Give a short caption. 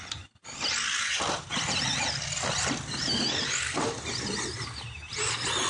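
Electric motor of a Tamiya Blackfoot Xtreme RC truck whining, rising and falling in pitch.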